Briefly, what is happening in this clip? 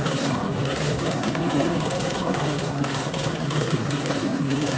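Honda Supra drag bike's four-stroke single, bored up to 200 cc with a big carburettor, running loud and mostly steady near idle between blips of the throttle.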